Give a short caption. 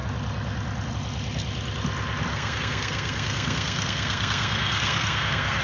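Vought F4U Corsair's Pratt & Whitney R-2800 radial engine running at taxi power, a steady low, pulsing rumble.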